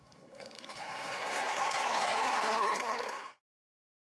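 Large audience applauding with some cheering voices, swelling over about two seconds, then cut off suddenly near the end.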